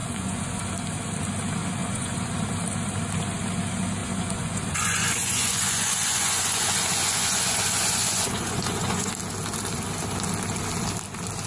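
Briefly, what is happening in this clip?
Tempura-battered food deep-frying in a pan of hot oil: a steady sizzle of bubbling oil around a hayashi-rice ball, later a piece of baumkuchen.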